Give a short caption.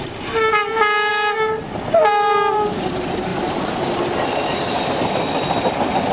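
Electroputere LDE2100 (060-DA) Sulzer-engined diesel locomotive sounding its horn in three blasts.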